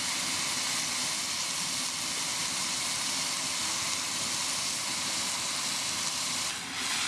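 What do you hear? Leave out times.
Minced beef and onions sizzling in a large pan over a wood fire.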